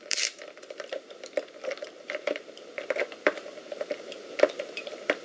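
Screwdriver turning the spring-loaded captive screws of an Alienware M14x laptop's bottom cover, giving a run of irregular small clicks. The clicking is the sign that each screw has backed out of its thread.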